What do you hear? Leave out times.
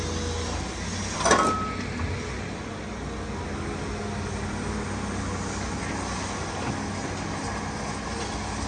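Diesel engine of a CAT hydraulic excavator running steadily under work.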